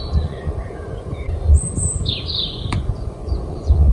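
Several songbirds chirping and calling in short, scattered phrases over a low, uneven wind rumble on the microphone, with a single sharp click about three seconds in.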